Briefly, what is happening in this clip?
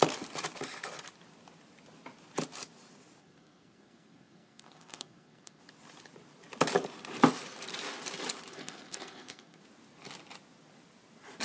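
Tissue paper crinkling and rustling in irregular bursts as a canvas sneaker is handled in its shoebox and lifted out.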